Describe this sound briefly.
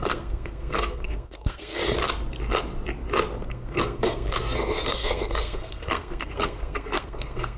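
Close-miked chewing of spicy green papaya salad with rice noodles: a dense, continuous run of wet, crisp crunching bites.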